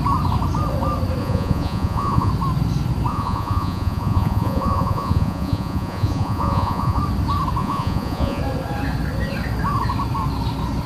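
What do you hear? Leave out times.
Wild birds calling.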